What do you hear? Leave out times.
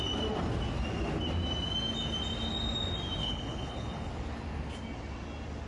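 Alstom R160A-1 New York City Subway train running through the station, its wheels squealing on the rails in several high, wavering tones over a low rumble.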